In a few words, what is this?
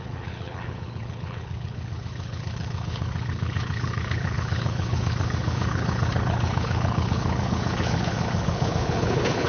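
diesel locomotive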